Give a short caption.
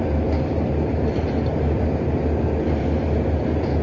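Passenger train coaches rolling slowly through a station, a steady low rumble of wheels on rail.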